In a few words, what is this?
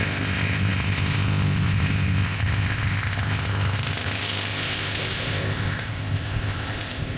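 ATV engine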